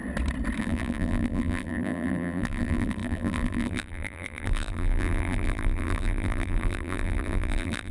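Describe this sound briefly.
Wind buffeting the microphone of a mountain bike's action camera, with tyre noise and the clatter and rattle of the bike over a rough dirt trail at speed.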